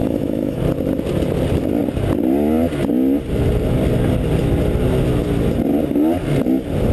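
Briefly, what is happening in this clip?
Enduro dirt bike engine running under load as it is ridden off-road.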